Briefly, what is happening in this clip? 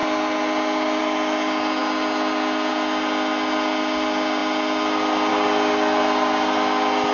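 Arena horn sounding one long unbroken blast over a cheering crowd, marking the home team's win.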